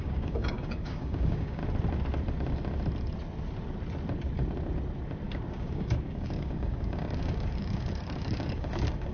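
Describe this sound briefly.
Steady low rumble of a small fishing boat sitting at sea.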